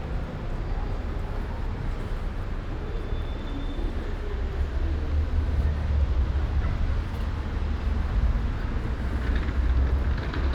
Ascolto il tuo cuore, città, I listen to your heart, city, Chapter CXXXII - Far soundwalk and soundtraintrip with break
"Far soundwalk and soundtraintrip with break in the time of COVID19" Soundwalk
Chapter CXXII of Ascolto il tuo cuore, città. I listen to your heart, city
Thursday, September 24th, 2020. Walk + traintrip to a far destination; five months and thiteen days after the first soundwalk (March 10th) during the night of closure by the law of all the public places due to the epidemic of COVID19.
This path is part of a train round trip to Cuneo: I have recorded only the walk from my home to Porta Nuova rail station and the train line to Lingotto Station. This on both outward and return
Round trip where the two audio files are joined in a single file separated by a silence of 7 seconds.
first path: beginning at 7:00 a.m. end at 7:31 a.m., duration 30’53”
second path: beginning at 4:25 p.m. end al 5:02 p.m., duration 26’37”
Total duration of recording 00:56:37
As binaural recording is suggested headphones listening.